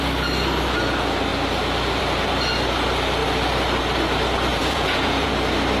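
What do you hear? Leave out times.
Citroën Saxo VTS 16V's 1.6-litre four-cylinder engine idling steadily through a newly fitted exhaust: a bit deeper, but not noisy.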